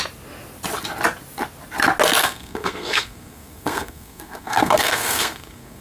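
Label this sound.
coins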